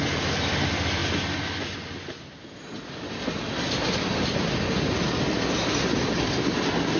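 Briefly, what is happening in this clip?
Diesel freight locomotives pass with their engines running, a steady low hum.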